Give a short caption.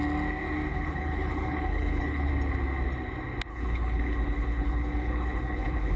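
Corvette C5 Z06's V8 engine heard from inside the cabin under hard track driving, its note rising and falling.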